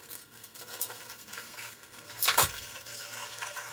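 Manual caulking gun being squeezed as a bead is run along a tiled shower joint: light metal clicks from the trigger and plunger rod, with one louder clack about two and a half seconds in.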